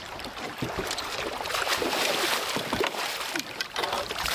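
A hooked largemouth bass thrashing at the water's surface beside a boat: irregular splashing and sloshing of water over a steady rush of noise.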